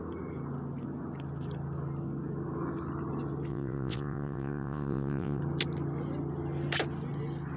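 A steady low hum holding one constant pitch, with two short sharp clicks in the last few seconds.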